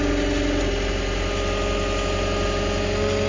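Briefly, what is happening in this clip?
Skid-steer loader's engine running steadily close by, with several held whining tones over a low hum, while it lifts an old car on its forks.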